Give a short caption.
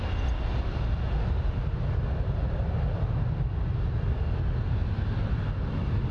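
Boeing 737-800 airliner's CFM56-7B turbofan engines at climb power just after takeoff: a steady, low, rumbling jet noise that holds level throughout.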